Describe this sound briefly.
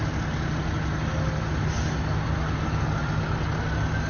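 Heavy parade trucks passing with their diesel engines running in a steady low hum.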